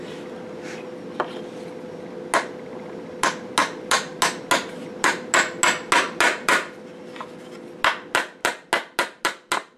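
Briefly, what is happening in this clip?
Small hammer tapping a metal pin into a rifle's wooden stock. A few light taps come first.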